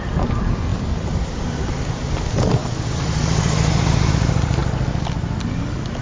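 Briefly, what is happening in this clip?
Wind buffeting the microphone of a dashcam on a moving electric kick scooter, over steady low road rumble with a few light clicks.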